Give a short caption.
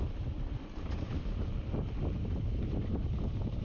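Wind buffeting the microphone of a camera riding along on a moving mountain bike, over a low rumble of tyres on the dirt trail with frequent small knocks and rattles from the bike.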